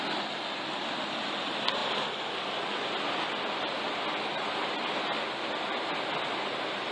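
Steady rush of flowing water, with one short sharp click about one and a half seconds in.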